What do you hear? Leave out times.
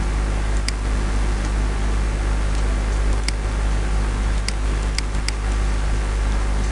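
Steady hum and hiss of a computer fan.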